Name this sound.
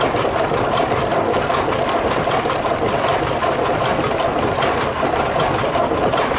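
machine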